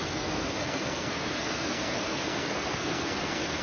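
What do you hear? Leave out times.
Waterfall pouring onto rocks: a steady rushing hiss that does not change or break.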